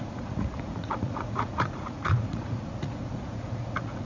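Small screwdriver turning the screws on the back of a Sony WM-EX85 cassette Walkman: faint scattered clicks and ticks of the tip on the screw heads and case, the sharpest about two seconds in.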